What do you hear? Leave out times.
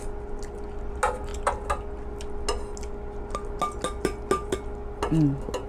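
Metal chopsticks and a spoon clinking and scraping against a stainless-steel pot and a metal rice bowl while eating, in scattered irregular clicks, some ringing briefly. A steady faint hum runs underneath.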